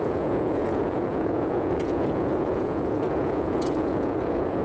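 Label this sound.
car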